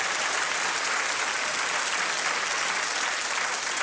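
Live audience applauding steadily, many hands clapping at once.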